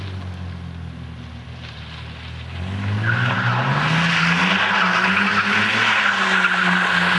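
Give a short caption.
Opel Omega sedan drifting: the engine revs up and down in long swells while the tyres squeal against the pavement.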